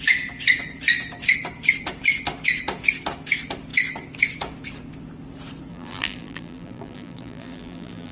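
Gear-rack sleeve of a Hypertherm Duramax machine torch being screwed back onto the torch body by hand, squeaking and clicking about two and a half times a second with each twist. The squeaks stop about four and a half seconds in, followed by one lone click a second later.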